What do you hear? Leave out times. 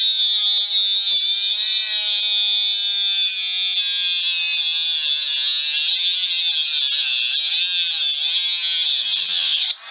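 Cordless Parkside mini angle grinder cutting into the copper casing of a 20 mm coolant thermo switch clamped in a vise. The motor whine sags and recovers in pitch as the disc bites.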